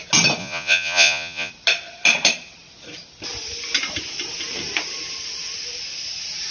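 Aluminium cooking pot and lid clanking and clinking as they are handled and set on a small gas burner. About halfway through a steady gas hiss starts as the burner is lit.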